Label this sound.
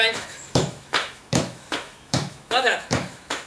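footsteps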